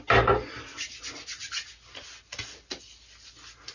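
A sharp click or knock just after the start, then hands rubbing post-shave balm into the skin of the face, a soft rubbing that fades within about two seconds.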